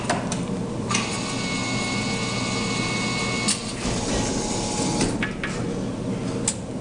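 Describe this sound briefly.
Claw machine in play: a steady machine hum with frequent metallic clicks and clanks from the claw and its controls.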